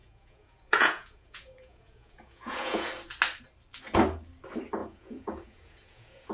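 Steel spoon spreading ghee over a paratha on a hot nonstick tawa: scraping and scattered light taps, with a second-long hiss of sizzling ghee about two seconds in.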